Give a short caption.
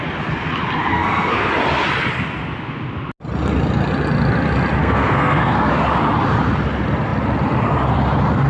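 Road traffic passing on an expressway: cars go by in repeated swells of tyre and engine noise.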